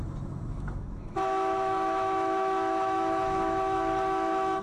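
A large vehicle's multi-tone horn sounds in one long, steady blast of about three and a half seconds. It starts about one and a half seconds in and stops abruptly, over engine and road rumble, as a warning to a car close in front.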